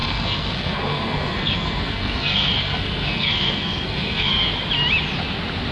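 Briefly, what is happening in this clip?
Wild birds calling by open water: many short, repeated chirping calls over a steady low background rumble.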